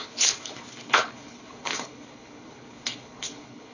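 A few short sniffs through the nose as a perfume sample is smelled, the first the loudest, followed about three seconds in by two light clicks.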